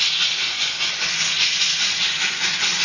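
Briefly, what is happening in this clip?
Two Victorian Railways J class 2-8-0 steam locomotives, J541 leading, double-heading a passenger train.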